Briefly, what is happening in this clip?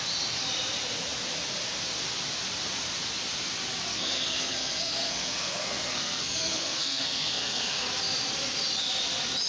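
Many birds in an indoor aviary chirping and whistling, short high calls scattered throughout over a steady rushing hiss.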